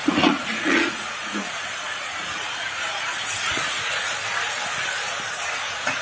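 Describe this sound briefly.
Onions and spices sizzling in hot oil in an iron karai as the masala is fried down, a steady hiss.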